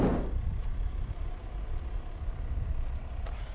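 Uneven low rumble of outdoor background noise, with a rustling swell at the start and a couple of faint clicks near the end.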